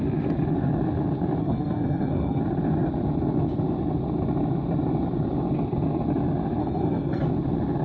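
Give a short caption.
Steady rushing of an electric blower forcing air into a small homemade furnace that is melting lead, with a few faint clicks.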